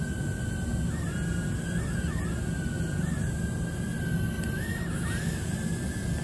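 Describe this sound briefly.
JJRC H36 micro drone hovering: its four tiny propeller motors give a steady high whine. The pitch dips briefly and springs back again and again as the throttle is corrected.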